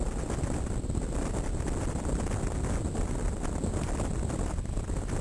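Steady wind noise on the microphone of a moving ski boat, over the running of the boat's engine and the rush of water.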